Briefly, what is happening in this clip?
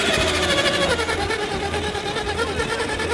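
JLB Racing JLB4 1/8-scale RC crawler's electric motor and geared drivetrain whining as it drives, the pitch rising and falling with the throttle.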